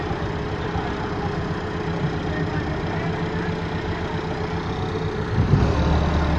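Massey Ferguson 375 tractor's four-cylinder diesel engine running steadily, its note changing and growing louder, with more low rumble, a little under six seconds in.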